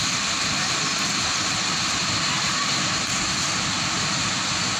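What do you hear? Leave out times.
A bus running at low speed as it pulls into a bay.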